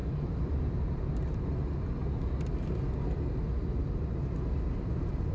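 Steady low rumble inside the cabin of an Airbus A320 in flight: engine and airflow noise heard through the fuselage.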